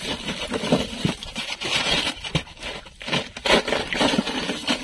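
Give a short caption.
Wind and water noise around a small boat at sea: an uneven, rising and falling rush with no steady tone.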